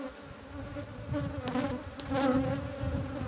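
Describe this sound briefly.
Honeybees buzzing in a steady drone around an opened hive, with a few scattered knocks and clicks.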